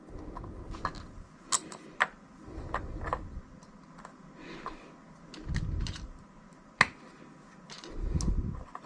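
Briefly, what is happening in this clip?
Small 3D-printed PLA plastic parts being handled and fitted together: scattered clicks, taps and clacks of plastic against plastic and against the floor, as small printed pins are pushed into place.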